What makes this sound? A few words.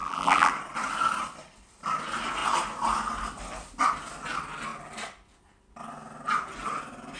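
dog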